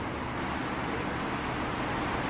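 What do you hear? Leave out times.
City buses running and moving off at bus stops and junctions, with engine hum, tyre noise and general road traffic, changing abruptly several times.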